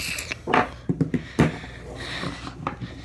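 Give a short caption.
Irregular light taps, knocks and rustles of plastic toy animal figurines being moved over a table, together with the phone being handled close to the table.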